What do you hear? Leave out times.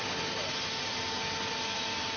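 Vertical hydraulic textile baler running: a steady hissing machine noise.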